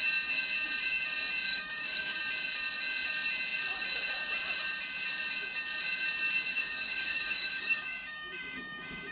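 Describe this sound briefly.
A loud, steady, high-pitched screech of several tones at once.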